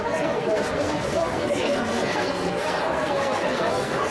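Chatter of many people talking at once, overlapping voices with no single one standing out.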